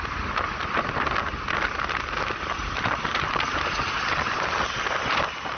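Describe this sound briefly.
Road traffic noise heard from a moving vehicle.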